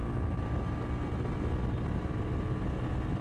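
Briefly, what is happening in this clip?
Motorcycle running hard at highway speed, past 100 km/h. A steady, loud engine drone with road and wind rush, and no change in pitch or pace.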